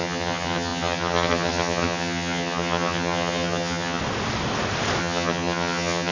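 Rushing surf and boat wake with wind buffeting the microphone, over the steady drone of a Boston Whaler's Mercury 200 hp outboard motor running under way.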